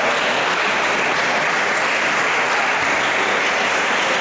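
Steady applause in a large hall, even and unbroken.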